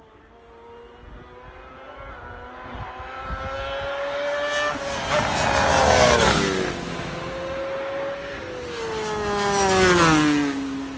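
Two racing superbikes pass at speed one after the other, the engine sound building as each approaches. The first is loudest about five and a half seconds in and the second about nine and a half seconds in, and the engine pitch falls as each goes by.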